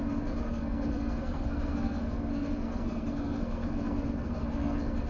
2 electric trains waiting on the platform while their enginges running. (jaak sova)
Tallinn, Estonia, 20 April 2011, 13:41